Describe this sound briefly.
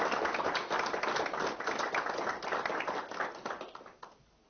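A small audience applauding.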